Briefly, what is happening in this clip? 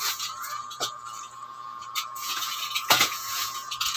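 Large cardboard shipping box being handled and shifted by hand: scattered knocks and scrapes.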